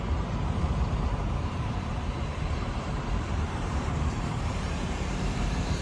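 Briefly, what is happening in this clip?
Car driving, heard from inside its cabin: a steady rumble of engine and tyre noise that swells briefly a couple of times.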